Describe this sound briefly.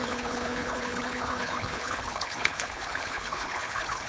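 Steady rushing background like a running stream.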